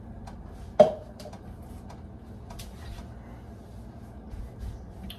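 A sharp knock about a second in, with a short ring after it, among light clicks and taps of things being handled at a kitchen counter.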